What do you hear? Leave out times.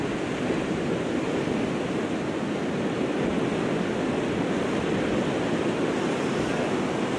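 Sea surf washing against a rocky shore, a steady rushing noise, with some wind on the microphone.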